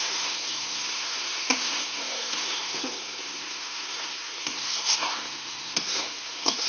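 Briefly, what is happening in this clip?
Chopped fenugreek, spinach and bathua greens sizzling as they fry in oil in a metal kadai, stirred with a steel spatula that scrapes and taps against the pan.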